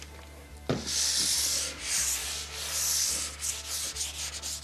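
Wet sanding a clear-coated wooden dresser top with 800-grit sandpaper on a block, lubricated with soapy water, to knock down texture in the finish before the next coat. After a light knock about a second in come two long back-and-forth strokes of about a second each, then shorter, lighter ones.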